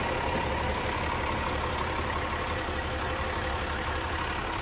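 Cummins ISM inline-six diesel engine of a 2005 International 5600i heavy truck idling steadily, sounding healthy.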